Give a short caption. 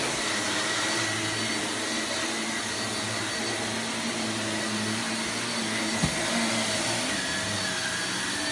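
Bagless upright vacuum cleaner running steadily on a rug, its motor whine wavering up and down as the head is pushed back and forth.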